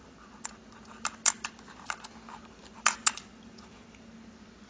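Scattered short plastic clicks and taps from a tiny whoop micro quadcopter being handled while its battery connector is unplugged; the two loudest clicks come about three seconds in.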